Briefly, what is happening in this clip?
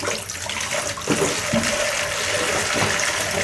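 Water running and splashing onto a concrete floor and into plastic basins as basins are tipped out and potatoes are rinsed.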